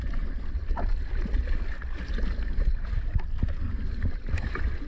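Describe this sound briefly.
Seawater splashing and rushing around a waterproof camera held at the surface while surfing, with a heavy rumble of water and wind on the microphone and many small splashes.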